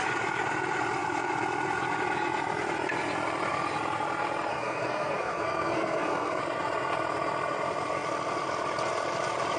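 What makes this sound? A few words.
frying skimmer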